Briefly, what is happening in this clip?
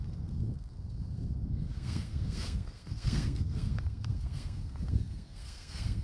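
Wind buffeting the microphone.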